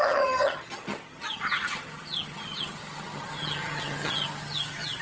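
A rooster crowing, its crow ending under half a second in, followed by small birds making quick, repeated falling chirps.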